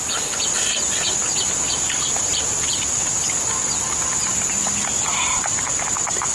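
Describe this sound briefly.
Steady high-pitched insect drone.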